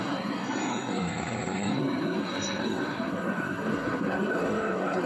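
Steady rumble of a SACRT CAF light rail train moving away over the crossing, with thin high squealing tones from its wheels on the rails coming and going.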